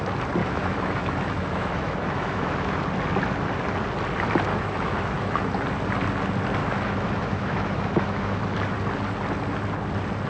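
Steady rain falling on shallow water and wet ground: an even hiss of many small drops, with a couple of sharper taps standing out.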